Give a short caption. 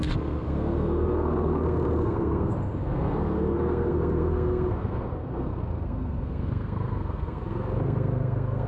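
Coleman minibike's small engine running under race load, its pitch climbing and dropping again and again as the throttle is worked, over a steady rushing noise.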